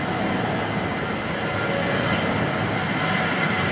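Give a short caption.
Airbus A320's twin jet engines at takeoff thrust during the takeoff roll.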